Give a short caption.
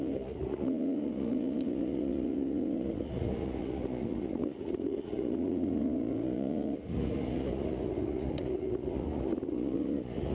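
Kawasaki KX250 dirt bike engine revving up and down continuously as it is ridden hard along a bumpy trail, with wind rumble on the helmet-mounted microphone.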